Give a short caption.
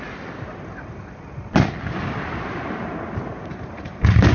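Aerial firework shells bursting.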